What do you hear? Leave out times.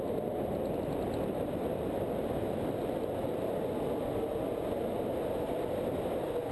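Wind rushing over the microphone of a camera held out on a pole during a tandem paraglider flight: a loud, steady rumble with a faint wavering whistle in it.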